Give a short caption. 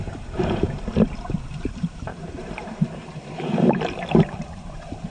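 Underwater sound picked up by a snorkeler's camera.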